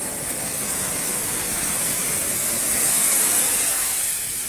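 Ocean surf washing up a sandy beach: a steady rush of breaking, foaming water that swells about three seconds in and eases toward the end.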